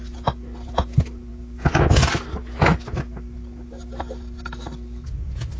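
Handling noises as a stained wooden carving is wiped with a cloth rag: a few light knocks, and a louder rubbing scrape about two seconds in. A steady low hum runs underneath and stops shortly before the end.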